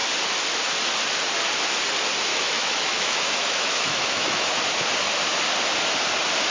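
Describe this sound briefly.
Waterfall pouring onto rocks close by: a steady, even rush of white water that does not change.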